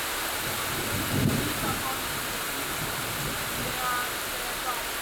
Utena, Lithuania, heavy rain
Hiding in a bus station from heavy rain...And, strangely, there's conversation in english...